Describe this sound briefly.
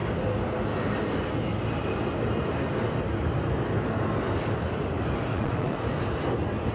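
Double-stack intermodal train's well cars rolling steadily past, with a continuous rumble of steel wheels on rail.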